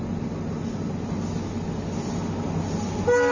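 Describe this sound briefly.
A passing train.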